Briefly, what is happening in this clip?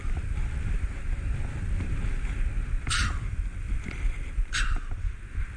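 Wind buffeting the microphone of a camera on a moving bicycle: a loud, steady low rumble.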